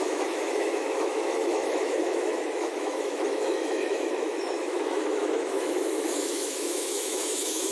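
ICF passenger train coaches running past at close range: a steady, loud rush and rattle of wheels on the rails.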